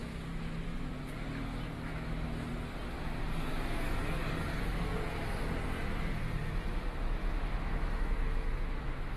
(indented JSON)
{
  "title": "Chang'an St., Miaoli City - Morning town",
  "date": "2013-10-08 09:03:00",
  "description": "The sound of traffic, Sitting next to a convenience store, Zoom H4n+ Soundman OKM II",
  "latitude": "24.57",
  "longitude": "120.83",
  "altitude": "56",
  "timezone": "Asia/Taipei"
}